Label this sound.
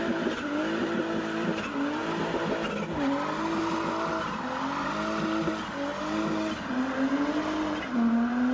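car engine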